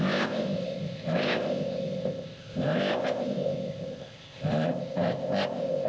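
Audi S5's 4.2-litre V8 being revved through its part-removed exhaust, with half of the old system taken off. Several long rev blips rise and fall, then quicker short blips come in the last couple of seconds.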